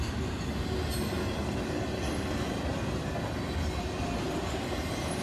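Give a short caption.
CSX intermodal freight train of double-stack container cars and trailer-carrying flatcars rolling steadily past: a continuous rumble of wheels on rail with a few brief clicks.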